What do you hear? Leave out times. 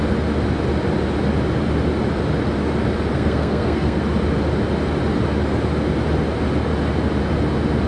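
Steady industrial drone of a car-body dip-painting line's machinery, an even rushing noise over a constant low hum.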